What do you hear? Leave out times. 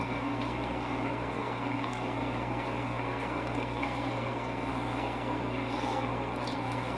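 Steady watery trickle with a low electrical hum from a running pot still with a copper column, distilling blueberry wine into brandy, with a few faint ticks.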